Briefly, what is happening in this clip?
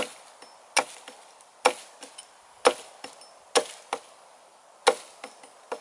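A small blade chopping into a dry stick, making sharp wooden chops.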